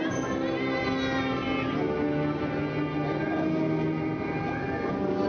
Antigua Guatemala, Guatemala - Maria procession